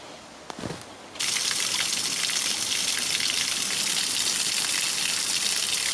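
Small woodland stream flowing over stones: a steady rushing of water that starts abruptly about one and a half seconds in. Before it, a couple of faint clicks.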